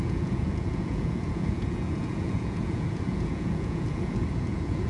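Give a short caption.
Steady low rumble inside the cabin of a Boeing 757-200 on final approach, from the engines and the airflow over the extended flaps, even throughout with no touchdown.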